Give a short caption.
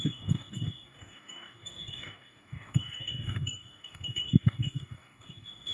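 Goats pulling at and eating from a hand-held leafy branch.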